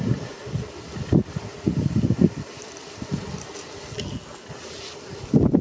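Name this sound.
wind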